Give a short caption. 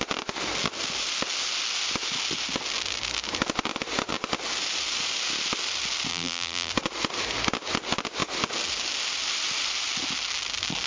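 Fireworks display heard at close range: aerial shells bursting and crackling in a rapid, continuous barrage of bangs and pops over a dense crackling hiss.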